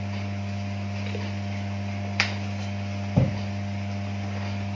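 Steady low mains hum, with a sharp click about two and a half seconds in and a dull knock about a second later as the small bottle of linseed oil is set down.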